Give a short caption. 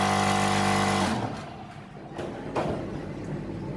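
Fully automatic hydraulic fly ash brick and block making machine working through a moulding cycle, with irregular clanks and knocks as the pallet and mould move.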